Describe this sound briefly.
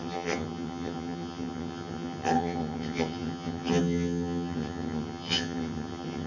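An acoustic guitar string being loosened with a crank string winder on the tuning peg.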